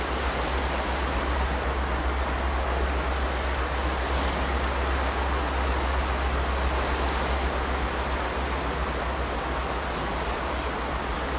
蛤板灣, Hsiao Liouciou Island - At the beach
Sound of the waves, At the beach
Zoom H2n MS+XY
Pingtung County, Taiwan, 1 November